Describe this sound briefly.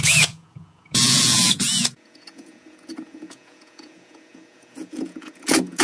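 Cordless drill drilling into a wooden block, run in repeated spurts.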